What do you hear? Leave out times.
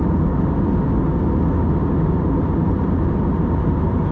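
Steady cabin noise of an Airbus A321neo in flight, heard from a window seat: a constant low rumble of engines and air with a faint steady hum.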